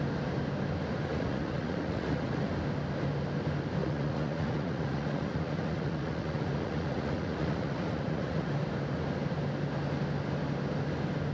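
Aircraft engine running steadily in flight: a constant low drone with an even hiss over it.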